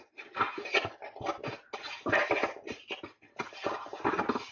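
Paperback tarot guidebook being opened and its pages flipped by hand: a run of irregular paper rustles and light knocks, loudest a little over two seconds in.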